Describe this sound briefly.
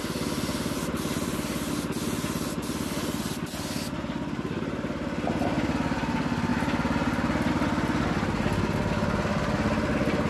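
Compressed-air paint spray gun hissing steadily as it sprays paint onto a motorcycle wheel rim.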